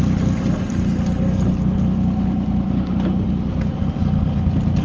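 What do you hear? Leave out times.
Small fishing boat's outboard motor running steadily, a low even hum, with a couple of faint knocks from handling gear in the boat.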